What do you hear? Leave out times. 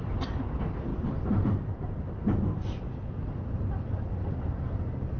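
Electric commuter train heard from inside the car, slowing for a station stop.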